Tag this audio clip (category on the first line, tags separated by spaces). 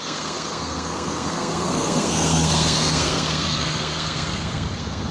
Sound effects > Vehicles
automobile car vehicle